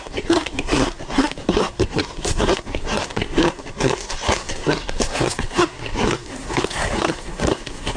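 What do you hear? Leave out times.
Close-up crunching and chewing of soft, powdery and slushy reshaped shaved ice, many quick crackling crunches throughout, with gloved fingers scraping and crumbling the ice block.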